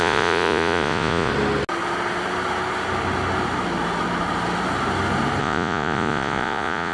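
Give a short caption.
Kubota M6040SU tractor's diesel engine running steadily as it drives a rear rotary tiller through a flooded rice paddy.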